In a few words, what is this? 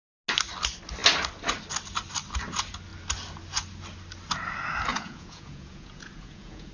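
door handle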